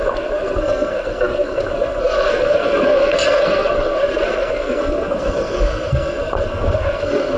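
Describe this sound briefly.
Muffled underwater ambience picked up by a camera in a waterproof housing: a steady hiss with a constant hum, scattered small clicks and occasional low thumps.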